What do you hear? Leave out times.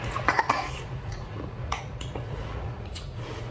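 Chopsticks and a ceramic spoon clinking against a ceramic noodle bowl.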